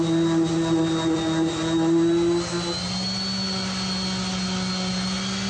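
Electric random orbital sander running steadily on a wooden spatula. Its motor pitch steps up a little about three seconds in, as the sander comes off the bench-supported work and is held against the spatula in the hand, which eases the load.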